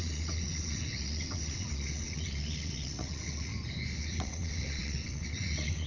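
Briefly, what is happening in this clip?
Insects chirping steadily in a high, repeating pattern, with a few short faint bird-like whistles, over a constant low rumble.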